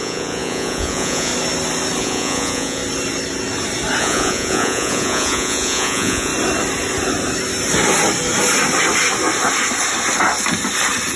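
Water spray hissing steadily while washing down a car's engine bay, growing louder and splashier about seven and a half seconds in.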